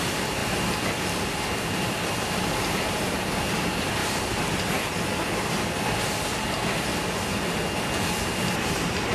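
Tea-bag packaging line machinery running steadily: a constant mechanical whirr with a thin high whine held throughout and faint light clicks now and then.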